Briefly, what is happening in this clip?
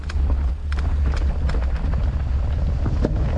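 Mountain bike ridden fast downhill on a trail, with its tyres running over the ground and the bike rattling in many small knocks. Wind buffets the microphone in a steady low rumble throughout.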